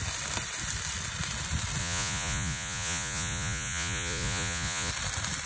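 Italian sausages sizzling on a wire grill grate over glowing campfire coals: a steady high hiss.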